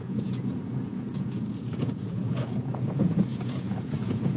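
Nissan Xterra's 4.0-litre V6 running steadily as the SUV climbs a dirt bank, with loose gear in the back rattling and knocking.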